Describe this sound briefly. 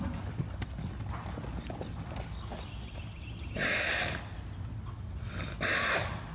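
Horse hooves clip-clopping.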